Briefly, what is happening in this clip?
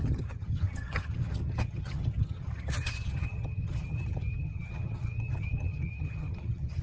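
Footsteps rustling and crunching through dry leaf litter on a forest floor, in uneven steps.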